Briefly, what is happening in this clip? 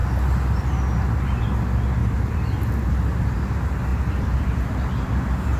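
Steady low rumble of outdoor background noise, with a few faint short high chirps.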